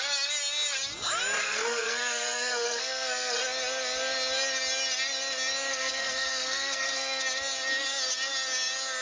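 Milwaukee cordless rotary tool with a red abrasive disc running at high speed, grinding old RTV sealant off the flange of a transmission pan. Its steady whine dips and spins back up about half a second in, then holds an even pitch.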